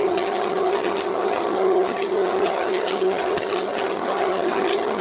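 Handheld immersion blender running steadily with its blade down in a pot of thick broccoli soup, blitzing it to a purée: an even motor whine over the churning of the soup. It switches off abruptly at the end.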